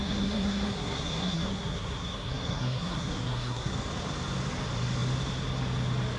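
Marine diesel engines of a fast attack craft running at low speed, a steady low drone with a thin high whine over it; the engine note drops about a third of the way through.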